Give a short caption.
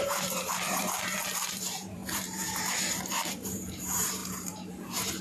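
Kitchen knife cutting into a raw pumpkin: a run of small crunching clicks as the blade works through the rind and flesh, over a faint steady hum.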